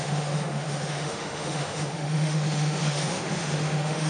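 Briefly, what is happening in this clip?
Jet ski engine running with a steady drone at cruising speed, over a constant rush of water and wind.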